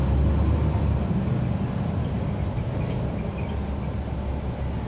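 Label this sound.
bus engine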